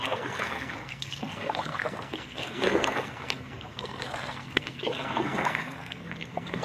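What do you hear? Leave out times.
Kayak paddle dipping into calm river water, stroke after stroke.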